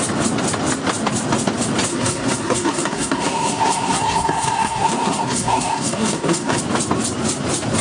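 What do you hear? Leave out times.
15-inch gauge miniature steam locomotive running at speed, heard from the carriage behind: a quick even beat over the steady rattle of wheels on the track.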